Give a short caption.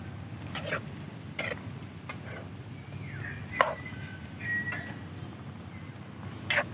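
A cooking utensil knocking and scraping against a pot during stirring: about a dozen irregular clicks and clanks, over a steady low background noise.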